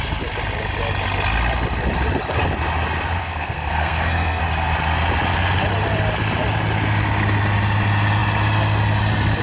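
Trial truck's diesel engine pulling under load through deep mud, a steady low drone that grows louder from about two seconds in.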